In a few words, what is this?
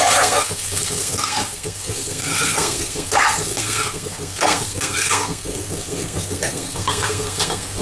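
frying rice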